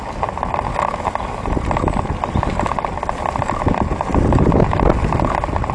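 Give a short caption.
Bicycle ridden along a paved path.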